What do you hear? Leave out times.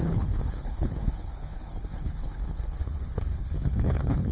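Loud wind roar on the onboard microphone of a Yamaha YZF1000R Thunderace sportbike at high speed, drowning out its inline-four engine.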